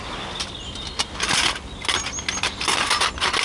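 Stainless steel Bushbox XL folding wood stove being unfolded and fitted together: its metal panels clink and rattle in a quick run of sharp metallic clicks through the second half, after a few scattered knocks.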